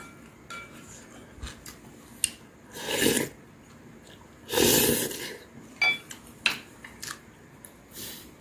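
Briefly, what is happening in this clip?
Eating at the table: wooden chopsticks and a wooden spoon clicking and tapping against ceramic bowls and a plate, with three louder slurps of seaweed soup spread through.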